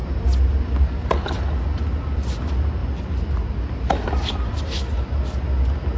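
Tennis rally on a hard court: sharp pops of the racket hitting the ball, a strong one about a second in and the loudest just under four seconds in, with fainter strikes from the far end. A steady low rumble runs underneath.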